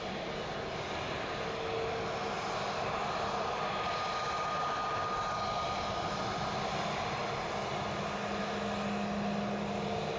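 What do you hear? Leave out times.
Airbus A320neo jet engines running at taxi power close by: a loud, steady rush with a low hum and a higher whine over it. It starts and stops abruptly, and a fainter, steady distant aircraft hum is left either side.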